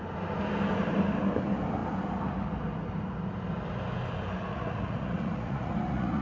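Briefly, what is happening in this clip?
A motor vehicle driving past.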